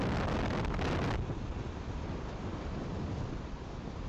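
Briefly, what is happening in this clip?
Heavy wind buffeting the microphone while riding on top of a moving truck: a loud, rushing noise with no steady tone.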